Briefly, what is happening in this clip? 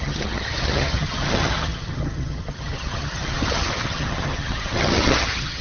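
Wind buffeting the microphone in gusts, with a heavy low rumble, over small waves lapping on a pebble beach.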